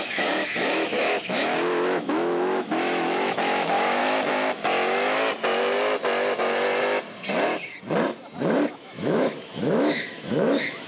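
Supercharged V8 of a burnout ute held at high revs with the rear tyres spinning, its pitch wavering up and down. About seven seconds in, it drops to sharp throttle blips, about two a second, each rising quickly and falling away.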